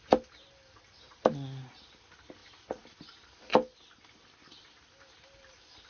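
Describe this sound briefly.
Chef's knife chopping zucchini on a wooden cutting board: about six sharp knocks of the blade striking the board, at an uneven pace.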